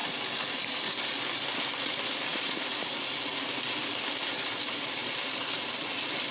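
Chunks of raw chicken sizzling steadily in hot oil in a skillet, with a few light clicks of tongs as the pieces are turned.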